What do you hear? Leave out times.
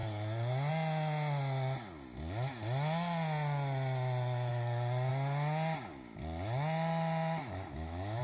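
Chainsaw running quietly.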